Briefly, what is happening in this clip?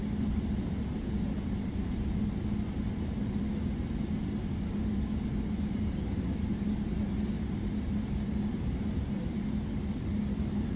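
Steady low rumble of a jet airliner heard from inside the passenger cabin, engines running with a constant hum and no change in pitch or loudness.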